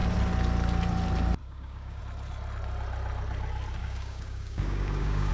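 Mercedes-Benz Sprinter camper van's engine running at low speed, a steady low hum. It drops abruptly to a quieter hum about one and a half seconds in and comes back louder about four and a half seconds in.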